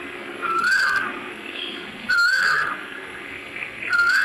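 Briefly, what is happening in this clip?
Birds chirping and twittering.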